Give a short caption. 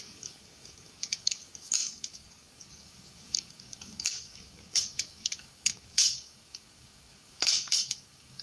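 Wood sticks burning in a small gasifier stove, crackling with irregular sharp pops.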